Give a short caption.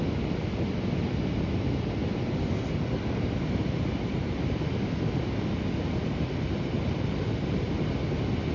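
Steady, loud low rumble of a vehicle in motion, unbroken and unchanging.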